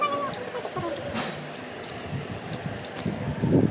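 A brief high-pitched call at the very start, sliding in pitch over about half a second, followed by a short rustle and faint low sounds.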